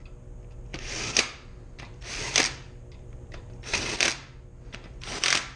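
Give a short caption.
Cordless impact driver rattling main bearing cap bolts loose from a V8 engine block, one bolt after another.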